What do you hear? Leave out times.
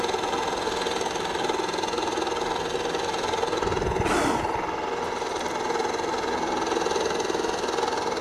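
Drill press running, a 3/4-inch Forstner bit boring into a red oak block.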